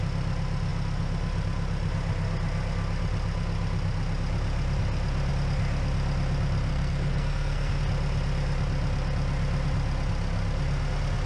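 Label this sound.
tractor engine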